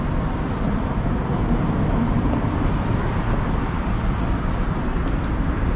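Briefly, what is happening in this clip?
Steady background din of a busy airport, an even wash of low rumbling noise with faint voices mixed in.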